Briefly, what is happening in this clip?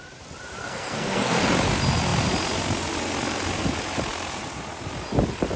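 A DJI Agras T40 agricultural spraying drone spools up its rotors and lifts off.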